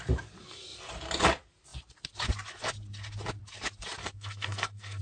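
Paper pages of a disc-bound journal being flipped and handled: soft, irregular rustles and light ticks of cardstock. A faint low hum sets in about halfway through.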